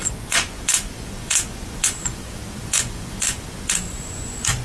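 Sharp snapping clicks of electrical sparks, about eight in all at irregular gaps of roughly half a second, as a test lead is tapped against the output wire of a Wanptek KPS305D switchmode bench power supply set to about 30 volts, dead-shorting its output. Each snap is a short-circuit current spike, which the reviewer judges severe.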